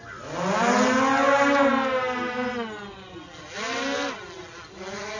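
DJI Mavic Air 2 quadcopter's motors and propellers spinning up for take-off: a buzzing whine that rises in pitch about half a second in and is loudest for the next two seconds as it lifts off and climbs. About four seconds in the pitch briefly dips and rises again, then it settles to a steadier hum.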